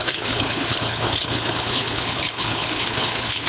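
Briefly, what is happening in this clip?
Fiat 480 tractor's diesel engine running steadily, driving two tubewell pumps by long belt and shaft, with a low hum throughout. Over it is the steady rush of water gushing from a 7-inch delivery pipe into a concrete tank.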